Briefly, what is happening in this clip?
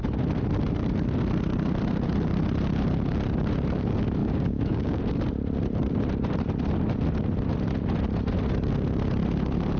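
Yamaha XT660X's single-cylinder four-stroke engine heard close to the exhaust, running steadily, with wind rushing over the microphone.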